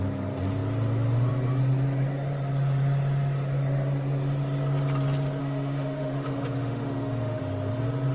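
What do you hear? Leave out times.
Bobcat E10 mini excavator's small diesel engine running steadily under load while it digs.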